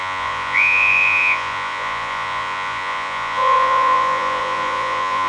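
Sound decoder of a Märklin HO model of the DB E 03 electric locomotive, played through the model's small loudspeaker: a short, high whistle about a second in, then a lower, longer horn tone of about two seconds, over a steady faint hiss.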